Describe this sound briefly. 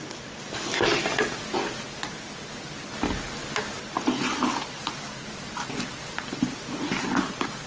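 Silicone spatula folding meringue into thick pancake batter in a mixing bowl: soft, irregular wet squelches and scrapes, with a few light clicks of the spatula against the bowl.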